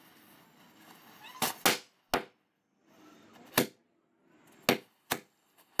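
Small Diwali firecrackers set off by a burning matchstick chain, going off one after another: about seven sharp bangs at irregular intervals, the first about one and a half seconds in, over the hiss of the burning matches.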